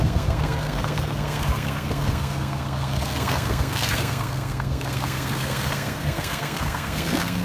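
Distant motorboat engine running with a steady low hum, its pitch stepping up near the end, over water lapping and wind.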